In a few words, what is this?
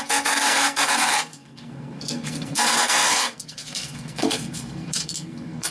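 impact wrench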